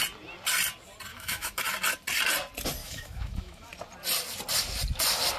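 A mason's trowel scraping and spreading cement in short, irregular strokes, about seven of them.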